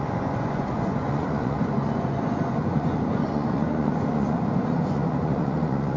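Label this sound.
vehicle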